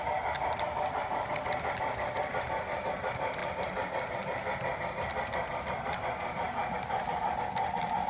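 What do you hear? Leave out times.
Model freight train rolling past on a model railroad.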